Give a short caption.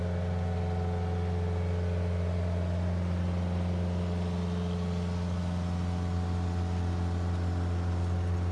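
Tractor engine running steadily, driving the PTO-powered rotating brushes of a Sisis Osca 3 artificial-turf brush.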